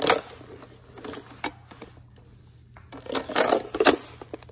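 Clattering handling noises of small hard objects: a short burst near the start, a few light ticks, then a longer, louder stretch of clatter about three seconds in.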